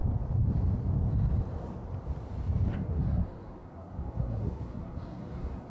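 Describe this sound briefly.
Wind buffeting the microphone.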